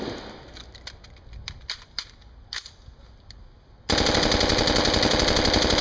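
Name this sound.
rifle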